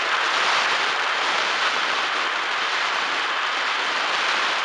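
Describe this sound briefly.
Wind rushing over a Bixler 1.1 electric FPV plane in flight, with the thin whine of its brushless motor and pusher propeller on top.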